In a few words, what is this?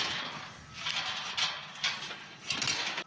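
gate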